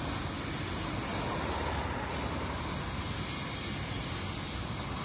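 Rescue helicopter on the ground with its engine and rotor running, a steady noise.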